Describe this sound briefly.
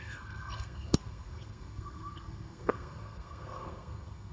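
Wind rumbling on a phone microphone.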